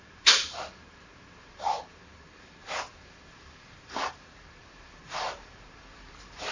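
Massage strokes: hands swishing over skin and cloth on a person's back, a short soft swish roughly every second, the loudest about three quarters of half a second in.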